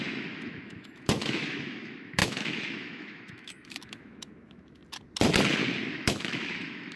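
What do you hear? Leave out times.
Rifle fire from several vintage bolt-action military rifles on an outdoor range.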